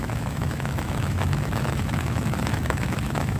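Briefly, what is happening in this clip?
Low hum of a motor vehicle engine over light rain pattering.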